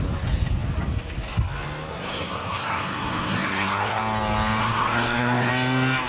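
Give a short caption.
Two-stroke racing scooter sidecar outfits revving hard up a hill one after another. The engine pitch climbs and drops back several times.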